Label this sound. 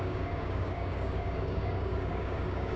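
train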